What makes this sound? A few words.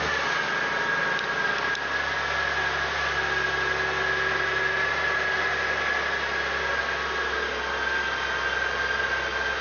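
motorcycle engine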